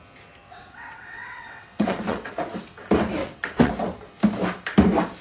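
Chickens: a rooster crowing and hens clucking. It starts faint about a second in, then from about two seconds a run of loud, short calls repeats until near the end.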